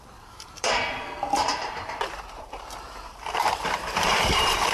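Plastic bags of aluminum cans and scrap steel clanking and rustling as they are handled and loaded into a car trunk. A sharp metallic clank rings out about a second in, and the densest, loudest clattering comes in the last second and a half.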